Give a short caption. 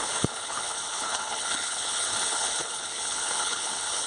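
Onion paste and ginger paste sizzling in hot oil in a metal kadai, stirred around with a spatula.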